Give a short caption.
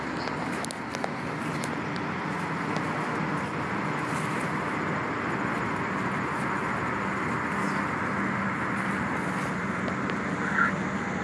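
Fireboat's water cannons spraying: a steady rushing hiss of water, with a low hum from the boat's engines or pumps underneath.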